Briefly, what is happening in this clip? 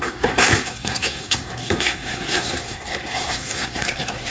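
Cardboard retail box and its packaging handled by hand during unboxing: the box being opened, packaging scraping and crinkling, with irregular clicks and taps.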